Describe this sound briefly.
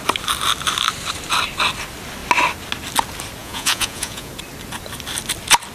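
A kitchen knife cutting vegetables, green bell pepper among them, on a wooden cutting board: irregular taps and short crunches as the blade goes through and strikes the board.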